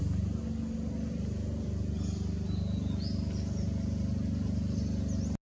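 A motor running with a steady low hum, with a few faint high chirps over it. The sound cuts out completely for about half a second near the end.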